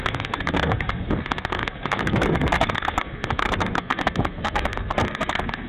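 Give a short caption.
Mountain bike ridden over a snow-covered track: a dense, irregular clatter of the bike jolting over bumps and its knobby tyre on the snow, with wind buffeting the microphone.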